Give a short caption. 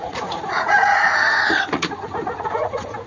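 Chickens clucking.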